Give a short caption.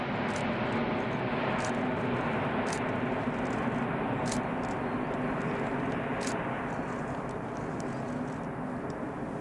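Airbus A380's four Rolls-Royce Trent 900 turbofans at climb power as the airliner climbs away, a steady jet engine noise that slowly fades.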